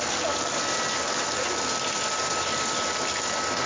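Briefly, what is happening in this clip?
Steady rush of water pouring into a small pool.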